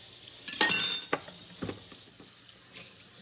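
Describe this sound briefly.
Kitchen tap running steadily into a sink.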